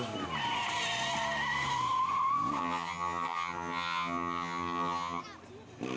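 BMW R 1200 GS boxer-twin engine revving up and down in quick swings while the rear tyre squeals in one long screech as the bike drifts and spins. The squeal cuts off about five seconds in and the sound briefly drops.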